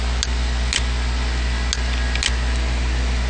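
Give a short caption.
Computer mouse clicking.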